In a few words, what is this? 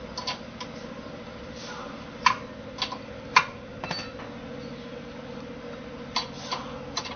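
wrench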